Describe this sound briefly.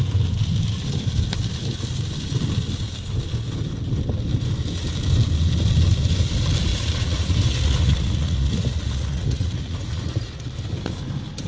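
Heavy rain on a car, heard from inside the cabin: a steady hiss of rain over the low, constant rumble of the car's engine and tyres.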